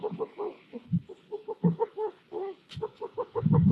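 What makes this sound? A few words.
owl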